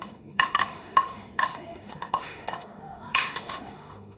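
A spoon knocking and scraping against a steel tray as gram flour is added, with hands mixing pakora batter of onion and potato in it: irregular sharp clinks and scrapes.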